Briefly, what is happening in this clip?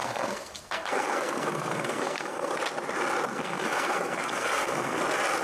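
Skateboards rolling on pavement, with sharp clacks of the board popping and landing.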